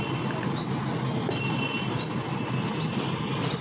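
Short high rising chirps repeat about every two-thirds of a second over a steady low hiss, with one small click about one and a half seconds in.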